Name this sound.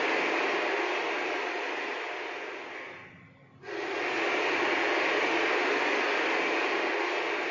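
applause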